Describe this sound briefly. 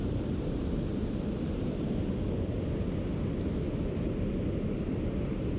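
Rushing water of a mountain torrent, a steady full rush heavy in the low end.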